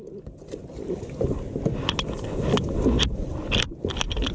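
Wind rumbling on the microphone, with a series of sharp knocks and clicks from about two seconds in as a compartment hatch and gear are handled on a bass boat's deck.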